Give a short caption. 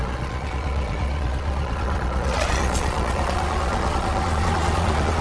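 Władimirec T-25 tractor's two-cylinder air-cooled diesel running steadily while dragging harrows across the plot.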